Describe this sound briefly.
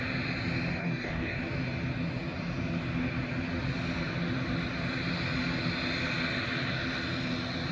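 Airliner engines running on the airfield, a steady loud drone with a low hum that holds throughout.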